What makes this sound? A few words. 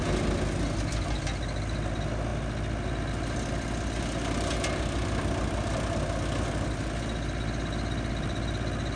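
wood chipper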